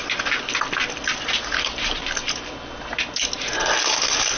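Chewing a crispy breadcrumb-coated deep-fried croquette with small crunches, then a crunchy bite into its crust near the end.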